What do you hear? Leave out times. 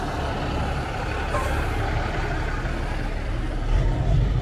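Street traffic dominated by buses' diesel engines running close by, a steady low rumble.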